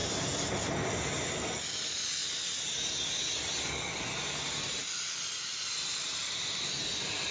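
Steam hissing loudly and steadily from a 1922 Vulcan 2-4-0 steam tank locomotive as it rolls slowly past, starting just after the beginning, with a low rumble under it at times.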